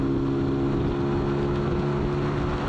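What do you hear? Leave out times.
Zontes U125's single-cylinder 125 cc engine running under steady throttle at road speed, with wind rush.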